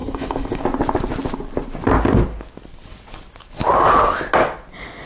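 An iPad Pro box being handled and opened by hand: crackling and rustling of the packaging, a thump about two seconds in, a short scraping slide near four seconds, and one sharp click.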